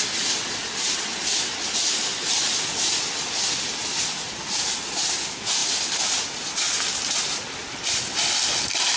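Footsteps crunching through dry fallen leaves, about two steps a second, getting louder near the end as the walker comes closer.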